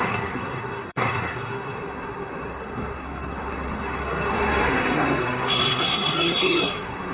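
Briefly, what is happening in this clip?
Street traffic, with vehicle engines running and passing.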